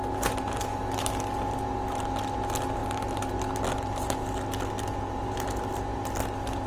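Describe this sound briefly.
Plastic mushroom grow bag being handled and opened by gloved hands: scattered crinkles and small clicks. Under it runs a steady hum with a constant tone.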